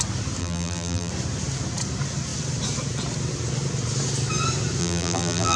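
A steady low engine rumble runs throughout, with two short high-pitched squeaks near the end.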